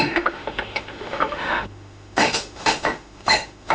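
Axe heads clinking against each other: several sharp metal clinks in quick succession in the second half.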